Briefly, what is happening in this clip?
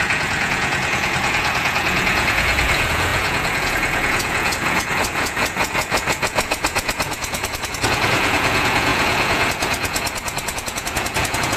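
Small diesel engine on a concrete mixer running with a rapid, even knocking beat.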